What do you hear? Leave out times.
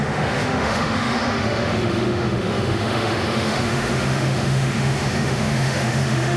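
A pack of USRA B-Modified dirt-track race cars running laps, their V8 engines a loud, continuous drone whose pitch rises and falls as the cars accelerate and back off around the oval.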